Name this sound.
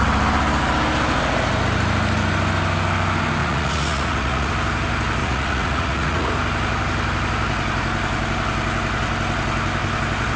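motorcycle engine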